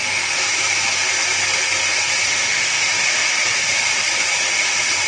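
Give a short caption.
Large sawmill band saw running steadily, an even hiss with a high whine that holds without change.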